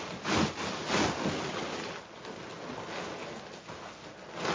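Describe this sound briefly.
Plastic sheeting rustling and crinkling as it is handled, in irregular bursts.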